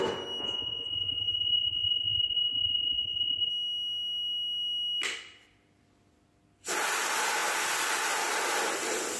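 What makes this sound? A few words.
air compressor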